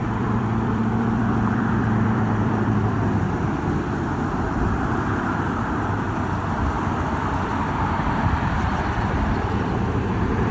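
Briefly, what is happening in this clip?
Street traffic: cars driving past on the road.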